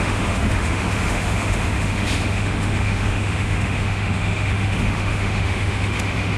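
Boat motor running with a steady low hum and a faint higher whine, over water and wind noise.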